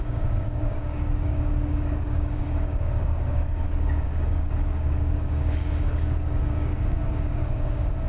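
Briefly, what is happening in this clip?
VDL SB200 single-deck bus's diesel engine and driveline heard from inside the passenger saloon while under way.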